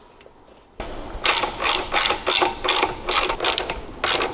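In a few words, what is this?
ratchet wrench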